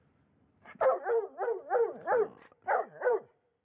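A tricolour coonhound baying in a run of wavering, rising-and-falling howled notes. It starts about a second in, pauses briefly, then ends with a short second bout. It is demanding to be fed.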